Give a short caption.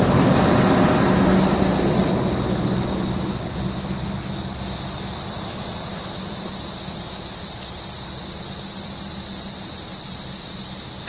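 Steady, high-pitched chorus of insects buzzing continuously in tropical bush.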